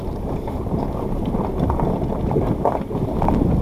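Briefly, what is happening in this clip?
Suzuki Jimny crawling at walking pace over a stony riverbed, heard through its dashcam: tyres crunching on gravel with scattered knocks from stones.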